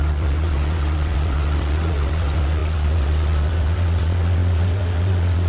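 Motorcycle engine running at a steady speed while the bike rides through shallow floodwater, a constant low drone over a steady rush of water spray.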